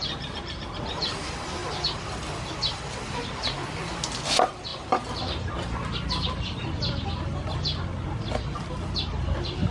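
Chickens clucking and peeping in the background, short high calls repeating every second or so, with a sharp knock about four and a half seconds in and a smaller one just after.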